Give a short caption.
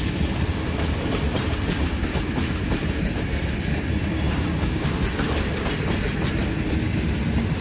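Passenger coaches of a long train rolling slowly past, with the steady rumble and clatter of wheels on the track.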